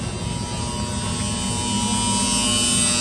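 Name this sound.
traffic noise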